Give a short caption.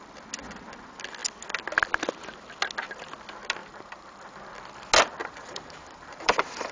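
Irregular clicks and knocks from hands handling a sewing machine and its fabric, with no motor running.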